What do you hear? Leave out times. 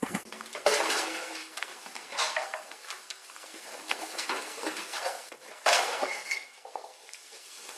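Household rubbish being cleared by hand: plastic garbage bags rustling and crinkling, with irregular clinks and clatters of bottles and food containers being picked up and tossed.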